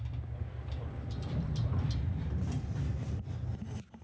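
Manual pallet jack rolling over a trailer's wooden floor: a steady low rumble from the wheels with scattered clatters and knocks.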